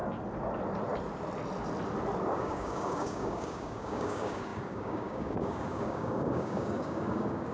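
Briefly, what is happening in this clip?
Low, continuous jet rumble of a formation of military jets flying past overhead, slowly growing louder.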